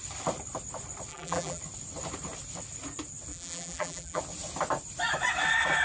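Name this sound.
rooster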